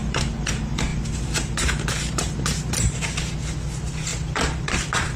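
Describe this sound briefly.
A deck of tarot cards being shuffled by hand: many quick papery card clicks and flicks in irregular clusters, pausing briefly between runs.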